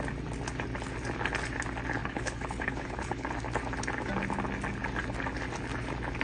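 Fish curry bubbling at a rolling boil in a clay pot, a steady hiss full of tiny pops from bursting bubbles.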